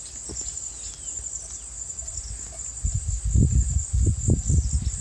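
Insects chirring steadily, a high pulsing buzz. From about two and a half seconds in, irregular low rumbles come in on top and are the loudest sound.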